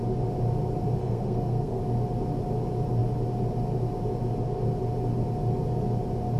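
A steady low hum with a faint constant higher tone over it, unchanging throughout; no separate crashes or impacts stand out.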